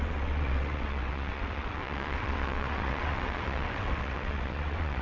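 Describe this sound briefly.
Passenger train starting off and pulling out, a steady loud running noise over a deep low rumble.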